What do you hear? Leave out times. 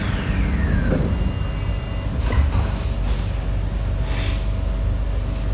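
Inside an SMRT C151A train carriage.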